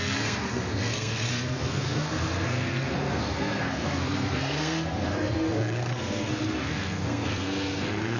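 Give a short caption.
Engines of several demolition derby cars revving and running around a dirt arena, their pitches overlapping and rising and falling again and again as the cars accelerate and slow.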